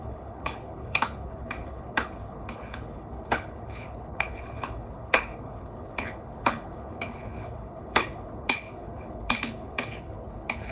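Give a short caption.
Utensil clinking against a mixing bowl while lumpia filling is stirred after seasoning.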